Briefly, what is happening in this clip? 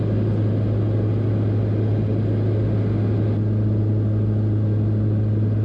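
Steady, loud drone of a high-wing propeller plane's engine and propeller in cruise, heard from inside the cabin as a strong low hum under a rushing wash.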